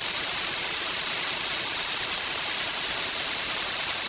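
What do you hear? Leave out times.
A pure 8305 Hz sine-wave test tone, one steady high-pitched whistle held at constant level without a break, as used to test speakers or to shake water and dust out of them.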